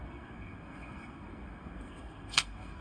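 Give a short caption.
Kubey Ruckus folding knife flipped open on its caged ceramic ball-bearing pivot.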